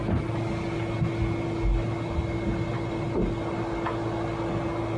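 Steady hum of a room air-conditioning unit running, with a few short soft knocks scattered through it.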